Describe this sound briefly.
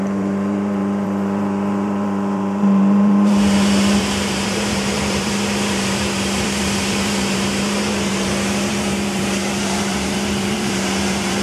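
Scattered clicks and knocks.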